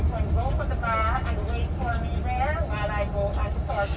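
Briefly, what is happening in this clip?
Steady low rumble of a moving tour vehicle heard from inside the cabin, with indistinct voices talking over it throughout.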